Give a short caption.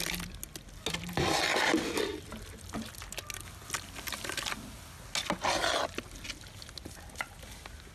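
A long metal spatula stirring thick, freshly dum-cooked tapioca-and-meat biriyani in a large metal pot: irregular sharp clicks and scrapes of metal on the pot.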